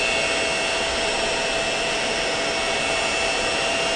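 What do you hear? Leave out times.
Electric hand mixer running at a steady speed, its beaters whisking eggs as flour is added. A steady motor whine.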